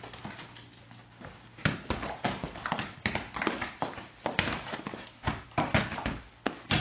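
Border collies scrambling on a tiled floor while soccer balls are kicked and bounce off the floor and wall: an irregular run of sharp knocks, taps and paw clatter starting about two seconds in.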